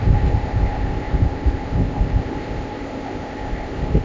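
Steady background hum with a low rumble and one faint, steady high tone, no speech.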